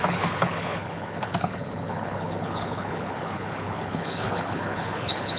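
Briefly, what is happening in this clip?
Diesel-hauled charter train moving away, its running noise fading.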